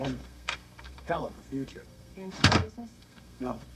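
Short bursts of a voice, and a door sound that is the loudest moment, about two and a half seconds in, as the hotel room door is opened.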